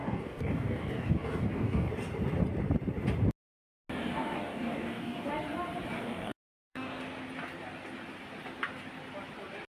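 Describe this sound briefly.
Passenger train running, heard from a coach: wheels clattering over the rails under a constant rushing noise. The sound is broken by a few abrupt cuts, and the short last clips are steadier, with a few held tones.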